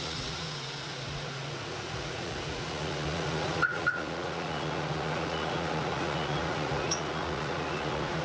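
GMC Sierra pickup's engine idling steadily, just after being started, with a low even hum. Two short high beeps sound in quick succession about four seconds in.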